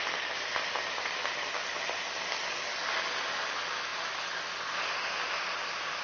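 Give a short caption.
Hot oil with cumin seeds sizzling steadily in a non-stick wok after a splash of water has hit it, with a few light clicks of a silicone spatula stirring in the pan.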